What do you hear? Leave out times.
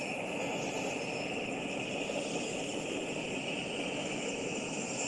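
Long freight train of empty intermodal well cars rolling past at speed, a steady roar of steel wheels on the rails.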